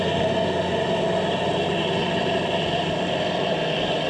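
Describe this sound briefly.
Steady, engine-like mechanical hum with hiss, picked up through water by an underwater camera.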